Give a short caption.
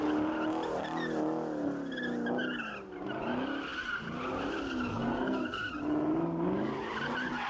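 A pickup truck's spinning tyres squeal in a steady, slightly falling screech.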